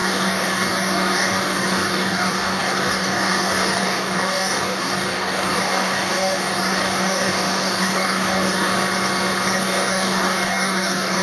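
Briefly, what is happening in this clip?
Spindle of a Newing Hall Pantocut CNC machine running steadily as its small cutter carves Portland stone, a constant whine over the grinding of the bit.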